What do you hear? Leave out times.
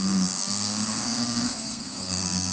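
Go-kart engine heard from on board, its revs climbing along each straight and dropping off into each corner, over and over, under a steady hiss.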